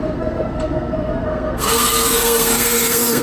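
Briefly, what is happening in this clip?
Roland FJ-50 wide-format printer's sheet cutter running: the carriage draws the cutting blade across the media in two loud mechanical passes.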